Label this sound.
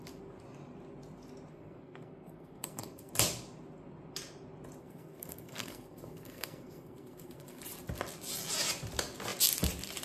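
shrink wrap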